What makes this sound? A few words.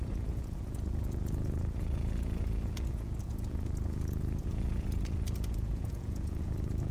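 cat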